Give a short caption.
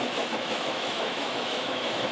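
Narrow-gauge steam locomotive working hard.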